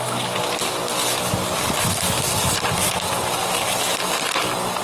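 Paper rustling as the pages of a workbook are turned and handled: a few short, sharp rustles, the loudest near the end, over a faint steady hum.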